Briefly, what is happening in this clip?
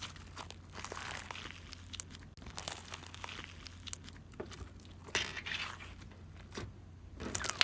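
Hands squeezing and stretching pink slime, making irregular sticky crackling and clicking.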